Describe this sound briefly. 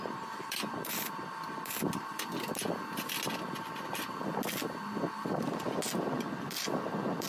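Brief crackling arc strikes from a stick welder tack-welding square steel tubing, mixed with metallic clinks of the tubing against a steel welding table: about a dozen short, irregular sharp sounds over a steady tone underneath.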